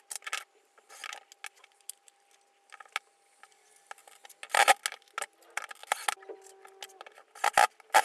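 Hands handling tools and small wooden and plastic pieces on a hard tabletop: a string of clicks, rattles and clatter. The loudest knocks come about halfway through and again near the end.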